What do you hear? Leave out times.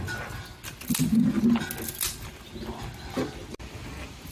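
Dry twigs snapping, cracking and knocking as they are broken and pushed into a small wood fire under a cast-iron kazan, with scattered crackles.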